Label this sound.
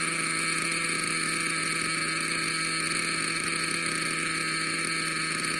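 nitro engine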